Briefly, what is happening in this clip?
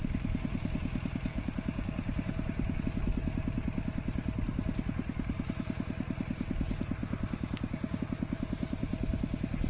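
Farm tractor engine running steadily with an even, rapid beat.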